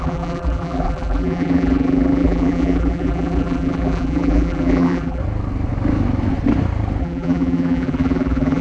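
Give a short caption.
KTM 450 four-stroke enduro motorcycle's single-cylinder engine running while riding a rough trail, its pitch rising and falling as the throttle is opened and closed, with a few brief dips off the throttle.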